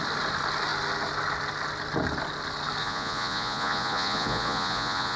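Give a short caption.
Chicken-and-shrimp patty deep-frying in hot oil: a steady sizzling and bubbling, with a few light knocks from a wooden spatula in the pan.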